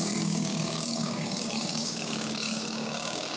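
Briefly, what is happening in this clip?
Several racing go-kart engines running hard as the karts lap the track, the pitch rising and falling with the throttle.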